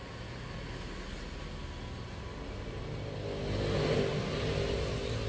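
A steady low rumble, joined about three and a half seconds in by an engine hum that swells and then fades, like a motor vehicle passing.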